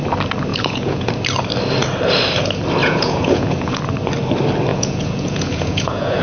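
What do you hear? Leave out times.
A person chewing mouthfuls of rice and curry eaten by hand, close to the microphone, with many short wet smacking clicks and an occasional crunch.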